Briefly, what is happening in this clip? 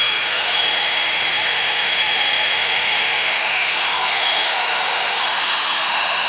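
Revlon One-Step Volumizer hot-air brush running steadily: a rush of blown air with a high, steady whine over it. The sound shifts slightly now and then.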